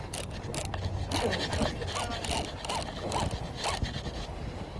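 Wind and water noise on open sea: irregular knocks and splashes over a low steady hum.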